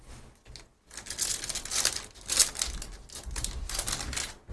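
Foil trading-card pack wrapper crinkling and tearing as it is opened by hand, in uneven rustling bursts starting about a second in.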